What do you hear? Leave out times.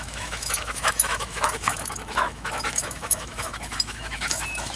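Two dogs play-wrestling mouth to mouth, panting and making scuffling noises in uneven spurts.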